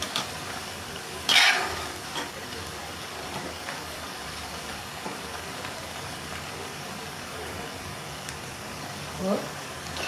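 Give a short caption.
Amaranth greens and grated coconut frying in a nonstick pan with a steady sizzle.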